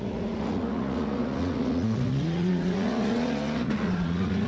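Four-wheel-drive tuff truck's engine revving under load, its pitch climbing about two seconds in and falling back just before the four-second mark, with a sharp knock as it drops.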